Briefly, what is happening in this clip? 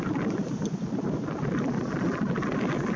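Wind buffeting the microphone: a loud, steady rumble of wind noise.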